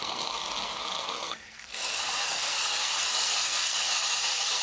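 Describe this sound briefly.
HX E61 espresso machine's wand venting into the drip tray.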